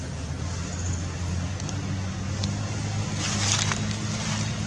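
An engine running steadily with a low hum, and a short hiss about three and a half seconds in.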